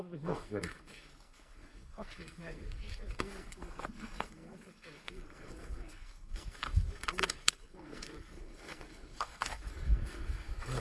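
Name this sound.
pistol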